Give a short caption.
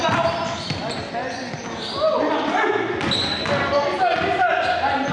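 Basketball game in a gym: the ball bouncing sharply and often on the hardwood floor, mixed with players' voices and calls, all echoing in the large hall.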